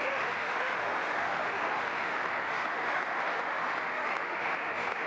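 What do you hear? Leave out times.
Audience applauding a won point in a table tennis match.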